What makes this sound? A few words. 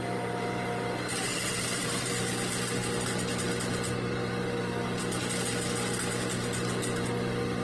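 sewing machine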